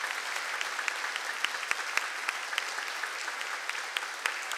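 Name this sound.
audience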